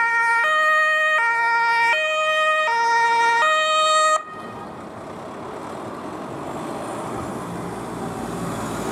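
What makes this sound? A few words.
siren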